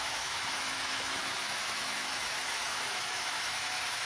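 HO scale model diesel locomotive and cars running steadily on Bachmann E-Z Track, a constant even running noise with a faint hiss.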